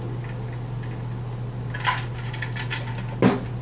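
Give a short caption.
A steady low hum with a few scattered sharp clicks.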